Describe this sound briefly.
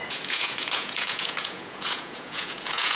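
Metal chopsticks clicking and ringing against a pan and plate as noodles are served.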